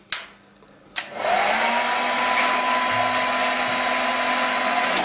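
Handheld hair dryer switched on: after a click, the motor starts about a second in with a rising whine that settles into a steady blowing hum. It stops shortly before the end.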